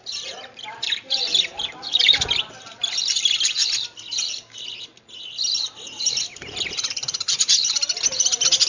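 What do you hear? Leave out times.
A group of budgerigars chirping and chattering in fast, continuous bursts of high-pitched tweets and squawks, with lower warbling notes mixed in.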